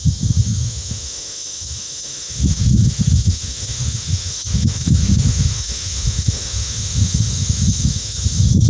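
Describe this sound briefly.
Steady, high-pitched drone of insects in a summer field.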